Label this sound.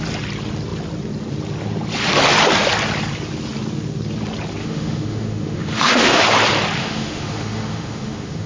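sea waves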